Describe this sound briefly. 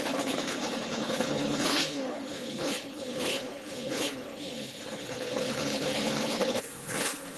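Yamaha Banshee's twin-cylinder two-stroke engine, built up as a 472 cc Supercub stroker, running on its first start.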